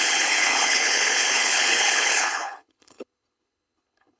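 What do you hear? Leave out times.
Electric mini food chopper motor running steadily while puréeing chickpeas into hummus.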